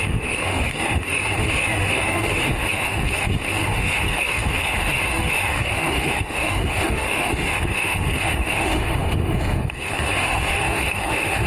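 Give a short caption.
Steady, loud road rumble and wind noise picked up by a GoPro on a bicycle seatpost while riding, with frequent small knocks and rattles from the road jolting the mount.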